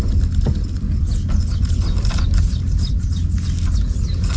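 Low, wavering rumble of wind buffeting the microphone over the sea, mixed with boat noise. Faint ticks and scrapes come from handling a Shimano Stella SW 4000XG spinning reel and its line.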